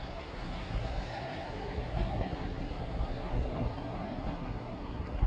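Ocean surf washing on a beach with wind buffeting the microphone, a steady rushing noise, with a louder low buffet near the end.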